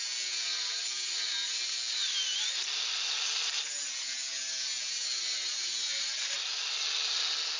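Angle grinder with a thin cutoff wheel cutting through corrugated stainless steel flex pipe: a steady high grinding hiss, the motor's pitch wavering as it works under load. The sound fades away over the last couple of seconds as the cut finishes and the grinder winds down.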